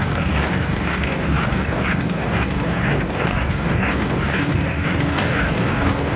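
Steady rush of wind on the microphone and road noise from a vehicle moving at speed, with a continuous low rumble underneath.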